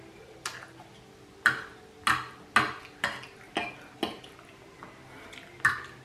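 Metal fork clinking against a plate as food is picked up: eight sharp clinks, six of them about half a second apart in the middle and one more near the end.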